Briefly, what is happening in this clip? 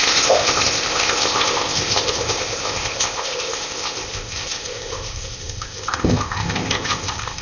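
Blended tomato and chile sauce poured into a pot of hot oil with softened onion.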